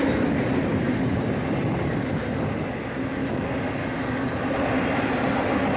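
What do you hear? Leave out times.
Diesel locomotive multi-tone air horn sounding several blasts as a freight train approaches, the last one long, loudest and dropping in pitch as the lead BNSF SD70MAC locomotives pass.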